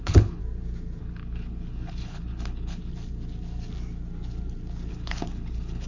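Stack of baseball cards handled with gloved hands: soft rustling and light clicks of card edges sliding against each other, with one sharp knock about half a second in, over a steady low hum.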